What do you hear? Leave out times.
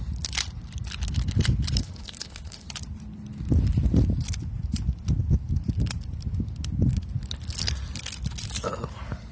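Protective plastic film stickers being peeled off a new smartwatch: short crackling, tearing peels.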